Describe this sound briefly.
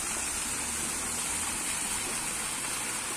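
Swimming-pool cascade pouring a sheet of water into the pool.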